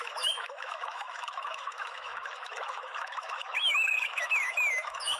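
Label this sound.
thrush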